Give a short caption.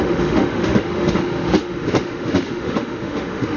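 MBTA commuter rail train passing close by.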